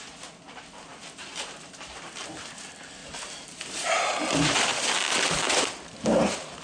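Thin plastic carrier bags of takeout food rustling and crinkling as they are lifted and swung, then set down on a wooden table with a dull thump.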